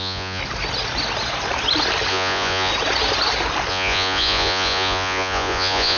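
Steady wash of flowing water, with short high chirps scattered through every second or so.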